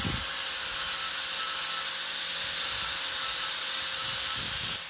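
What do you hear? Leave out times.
A drill press runs while drilling a brass guard, with a brief rattle.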